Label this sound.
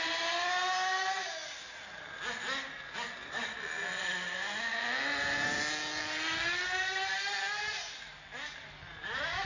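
RC car engine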